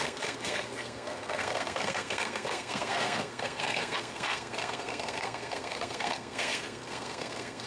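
Scissors cutting through a sheet of paper in a run of short snips, with the paper rustling as it is turned in the hand.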